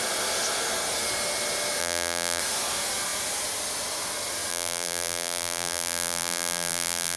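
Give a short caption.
Hot-air plastic welding gun blowing steadily as it heat-welds a TPO roofing membrane seam, its fan running with a faint steady whine.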